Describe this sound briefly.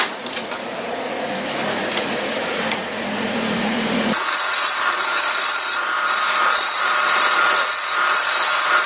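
Wood lathe running, with a turning tool rubbing and scraping on the spinning wood.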